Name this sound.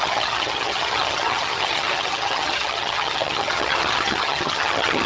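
stream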